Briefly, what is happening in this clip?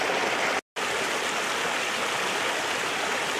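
Shallow mountain stream running over rocks and small cascades, a steady rush of water.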